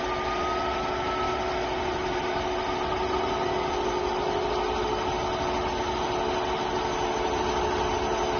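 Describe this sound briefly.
Simulated truck diesel engine sound from the Servonaut onboard sound module of a 1/14 Tamiya RC tractor truck, played through its small speaker and running steadily as the truck drives slowly.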